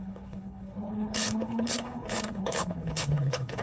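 Hand wrench ratcheting as a screw is turned in a newly set rivet nut (nutsert) in the door frame: a run of sharp clicks starting about a second in. The threads are catching and turning freely.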